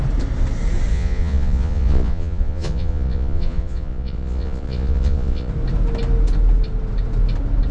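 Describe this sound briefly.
City bus driving, heard from the driver's seat.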